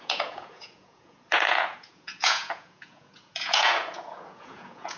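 Dog Casino wooden treat puzzle being worked by a miniature schnauzer's nose and paws, its drawers and knob pegs knocking and clattering in four sharp bursts about a second apart.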